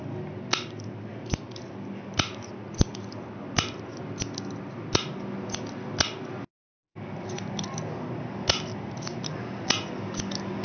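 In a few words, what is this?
pen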